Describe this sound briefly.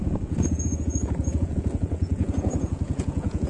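Trail motorcycle engine running under way, its note rising and falling with the throttle.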